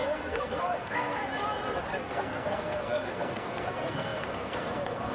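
Several people's voices on a football court, players and onlookers calling and talking over one another, with a few faint clicks.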